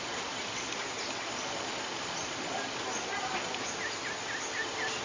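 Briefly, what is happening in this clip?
Outdoor ambience of insects, with one high, unbroken insect tone held throughout under a faint even hiss.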